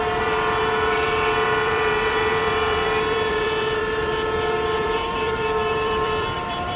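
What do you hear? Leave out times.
Vehicle horns honking in street traffic: several steady horn tones overlap.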